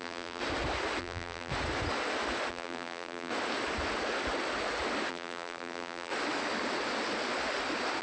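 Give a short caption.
Steady rush of river water flowing.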